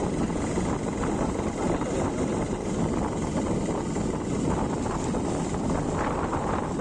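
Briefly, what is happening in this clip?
Motorcycle riding along at low speed, its engine running steadily under a constant rush of wind on the microphone.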